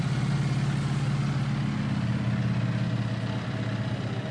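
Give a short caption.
Ducati Panigale V4's Desmosedici Stradale V4 engine being started.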